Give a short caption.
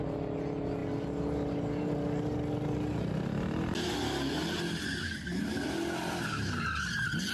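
A car engine running at steady high revs.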